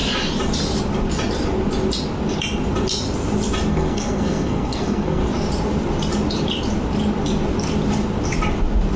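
Close-up eating sounds: chewing and wet mouth clicks as chicken and rice are eaten by hand, with fingers scraping and tapping on a steel plate, over a steady low hum.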